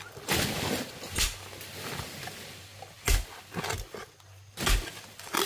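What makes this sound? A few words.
hoe digging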